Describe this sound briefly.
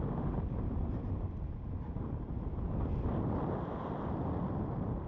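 Steady, loud wind noise from airflow buffeting the camera microphone on a hang glider in flight.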